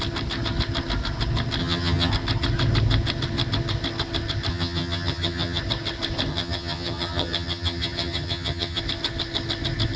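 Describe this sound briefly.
Homemade solenoid engine running.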